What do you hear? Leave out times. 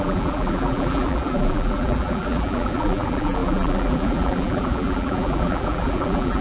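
Cabin sound of a Mercedes-Benz Citaro G (C2) Euro 5 articulated bus: engine and ventilation running steadily, with a constant hum and no change in pitch or loudness.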